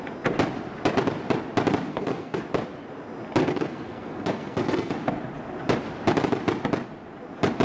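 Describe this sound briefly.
Fireworks display.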